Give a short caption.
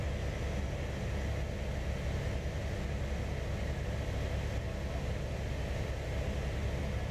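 Helicopter in flight, heard from inside the cabin: the steady, loud drone of turbine and rotor, with a strong low hum that does not change.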